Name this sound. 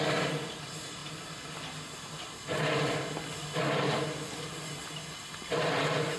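steam locomotive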